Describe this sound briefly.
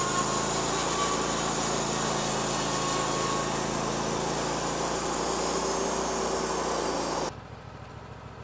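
Wood-Mizer LT15 WIDE portable bandsaw mill sawing cookie slabs from a small red cedar log.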